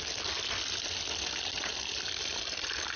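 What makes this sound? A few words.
running water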